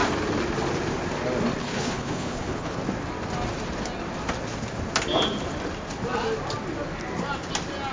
berlin, maybachufer: wochenmarkt - the city, the country & me: market day
a walk around the market, cold and snowy winter evening, market is finished, marketeers dismantle their market stalls
the city, the country & me: december 17, 2010
Berlin, Germany, 17 December 2010